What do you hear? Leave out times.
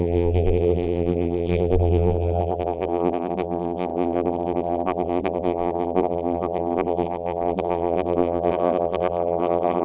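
Muffled underwater ambience while snorkeling.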